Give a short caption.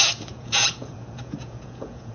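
Aerosol can of penetrating oil spraying onto a rubber vacuum hose fitting in three short bursts of hiss.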